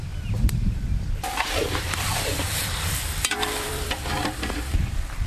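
Boiled spaghetti tipped from a metal basin into a large iron kadai of hot chicken tomato sauce, sizzling and hissing for a couple of seconds about a second in, while a long metal spatula scrapes and stirs in the pan with light clicks. A low rumble runs underneath.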